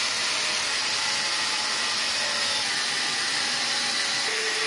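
Handheld angle grinder cutting into the thick sheet-steel shell of a water-cooler compressor, a steady loud grinding and whine throughout as the disc bites the metal. A faint lower tone joins near the end.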